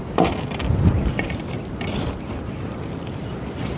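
A metal ladle scooping hot embers and ash from a wood fire and tipping them onto an aluminium pot lid. There is one sharp knock about half a second in, then soft scraping and gritty rustling.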